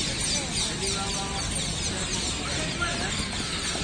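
Outdoor background around a practice ground: faint distant voices and many short high chirps over a steady low rumble.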